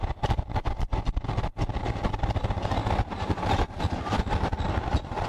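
Motorcycle engine running as the bike rides along, with a dense, uneven low rumble.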